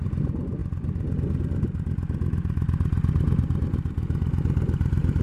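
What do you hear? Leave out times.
2007 Yamaha V-Star 1300's V-twin idling steadily through its gutted stock exhaust, an even deep pulse.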